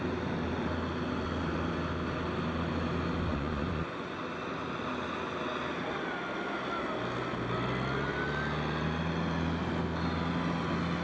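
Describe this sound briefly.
Kubota tractor's diesel engine running under load as it pulls a disc plough through flooded paddy mud, with muddy water churning and splashing around the discs.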